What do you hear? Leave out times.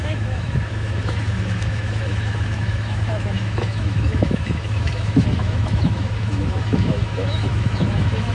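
Muffled, indistinct voices, only a mumble, under a steady low hum.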